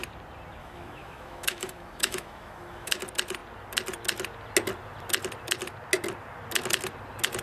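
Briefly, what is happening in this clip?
Olivetti M40 manual typewriter typing.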